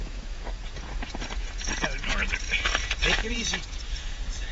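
Small spinning reel on an ice-fishing rod clicking and ratcheting as it is worked, a quick run of mechanical clicks through the middle, with a voice near the end.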